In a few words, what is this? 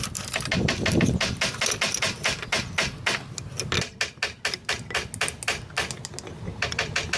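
hand tools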